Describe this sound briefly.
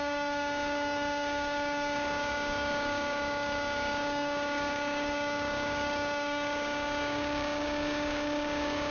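RC helicopter's new engine and rotor running loud and close, a steady whine held at an almost even pitch while the helicopter flies.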